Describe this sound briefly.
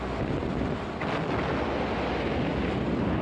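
Steady rush of wind and rough sea.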